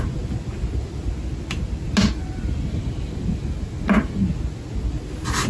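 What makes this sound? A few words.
button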